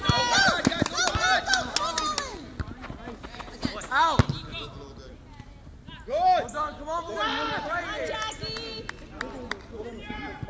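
Soccer ball being kicked in play, several sharp thuds with the loudest about four seconds in, among players shouting to each other across the field.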